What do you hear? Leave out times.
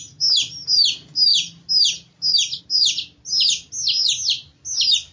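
Young chicks and a duckling peeping without pause.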